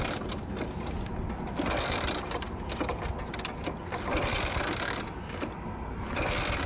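Road traffic noise, with vehicles passing four times, each a swell of rushing tyre and engine noise.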